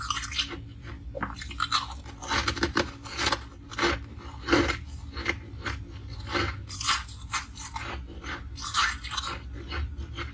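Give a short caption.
Frosty ice blocks being bitten and chewed, crunching and crackling sharply close to the microphone. The crunches come in quick clusters with short pauses between bites.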